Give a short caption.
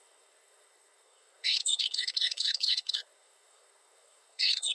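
Balearic warbler (Sylvia balearica) singing.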